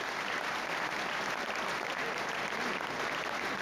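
Crowd applauding: many hands clapping at once in a dense, steady patter.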